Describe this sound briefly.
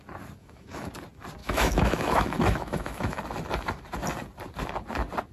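Scratching and rustling of a cloth floor cushion as a cat grabs, bites and kicks at it on tatami, in uneven bursts.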